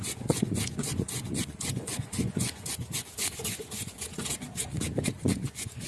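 Small knife sawing back and forth through a whole fish on a plastic cutting board: a quick, even scraping stroke several times a second.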